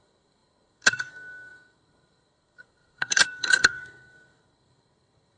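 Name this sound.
air rifle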